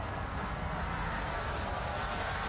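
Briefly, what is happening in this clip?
Outdoor background noise.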